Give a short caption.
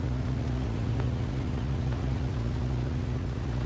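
Steady low electrical hum under a constant hiss.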